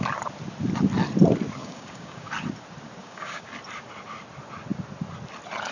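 A Neapolitan Mastiff and a bulldog play-wrestling: low growls and grunts, loudest in the first second and a half, with a few short higher-pitched yelps in between.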